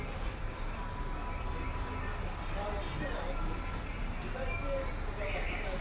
Lu Xun Park, Hongkou District - Noisy sound Recreation Area
Sitting in the square outside cafe, Loud sound inside the park play area, Binaural recording, Zoom H6+ Soundman OKM II
23 November 2013, 12:41